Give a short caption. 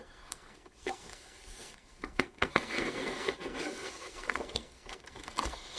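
Thin clear plastic packaging tray being handled and pulled out of a cardboard box.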